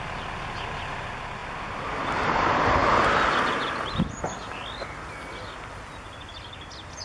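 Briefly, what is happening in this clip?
Hydraulic excavator running, its demolition crusher working against the reinforced-concrete tank of a water tower: a steady engine drone with crunching, crumbling concrete.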